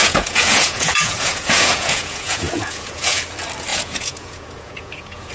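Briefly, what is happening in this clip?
Hands working on toilet parts: rustling, scraping and sharp clicks as pieces are opened and handled.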